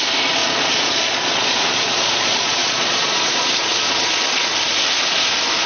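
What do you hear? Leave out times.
Canadian Pacific freight train passing close by: the diesel locomotives running as they go past.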